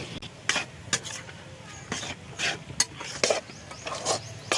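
A steel ladle stirring and scraping goat blood fry around a black kadai in uneven strokes, about two a second, with the food sizzling in oil underneath.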